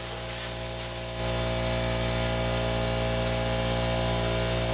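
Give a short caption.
Air compressor running steadily with a low hum.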